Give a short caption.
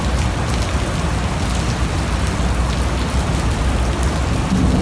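Heavy rain pouring down in a steady hiss onto wet brick paving.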